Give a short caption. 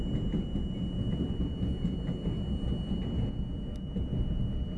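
Subway train running at speed, heard from the front of the lead car: a steady rumble of wheels on rail.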